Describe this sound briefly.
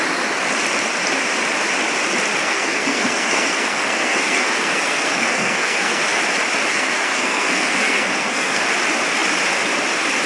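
Small brook flowing, a steady rush of running water.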